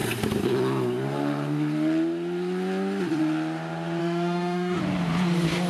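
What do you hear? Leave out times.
Rally2 cars' turbocharged engines accelerating hard, the revs rising and dropping over and over through gear changes as the cars pass one after another on the test road, with a few sharp cracks among them.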